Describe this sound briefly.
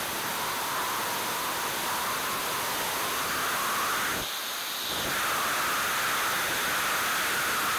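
Steady, loud rush of wind and engine noise from an aircraft in flight, heard from a wing-mounted camera, with a wavering whine riding on the hiss.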